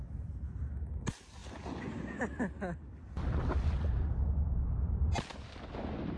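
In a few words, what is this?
shotgun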